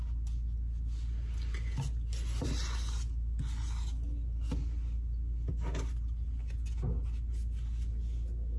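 Handling noises while cupcakes are frosted by hand: soft taps and clicks, with two brief rustles about two and a half and three and a half seconds in, over a steady low hum.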